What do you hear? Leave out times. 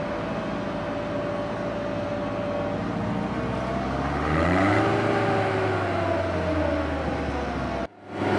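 The boom lift's Nissan A15 four-cylinder gas engine running.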